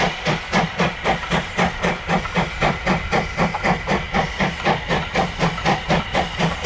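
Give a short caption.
LSWR T9 4-4-0 steam locomotive No. 30120 working hard.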